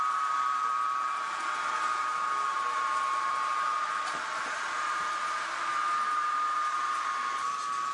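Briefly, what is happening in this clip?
N-scale model trains running on a layout: a steady high whine from the locomotives' small electric motors over a constant hiss of wheels on track, the pitch wavering slightly.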